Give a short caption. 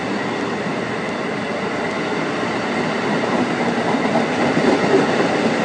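Amtrak Acela Express electric trainset running through the station.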